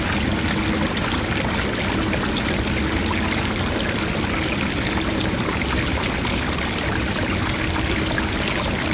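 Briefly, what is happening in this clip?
Small woodland creek running over stones, a steady rush and trickle of water.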